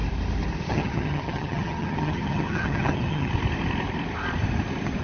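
Diesel railbus running as it slowly approaches along the platform, a steady low rumble mixed with wind buffeting the microphone. Two short high squeaks come near the middle.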